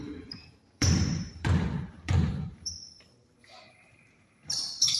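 A basketball being dribbled on a gym floor, about four bounces roughly two-thirds of a second apart, with short high squeaks of sneakers on the court around the middle and near the end.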